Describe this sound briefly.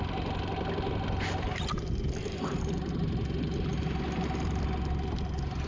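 Boat motor running steadily at low speed, a constant hum under the fishing.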